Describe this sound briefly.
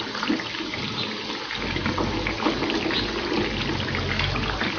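Carrot malpua deep-frying in hot oil: a steady sizzle with small crackles as they are turned with a slotted spoon.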